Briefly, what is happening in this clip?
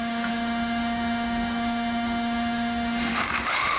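A steady electrical hum.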